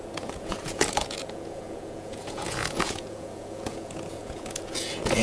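A cardboard game box being handled and shifted on a tabletop: scattered scrapes, rustles and light knocks, a few more near the end.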